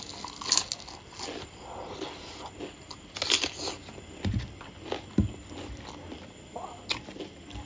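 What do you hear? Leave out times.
Eating by hand: fingers squishing and mixing rice with pork curry on a plate, and chewing.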